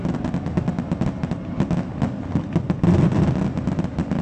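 Aerial firework shells bursting, with dense rapid crackling and popping throughout, loudest about three seconds in.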